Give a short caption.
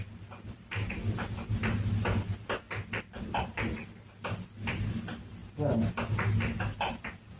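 Tap shoes' metal taps striking a tile floor in quick, uneven hoofing rhythms, faint, over a steady low hum.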